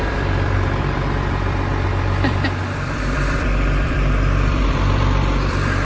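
Farm tractor's diesel engine idling steadily, a constant low hum.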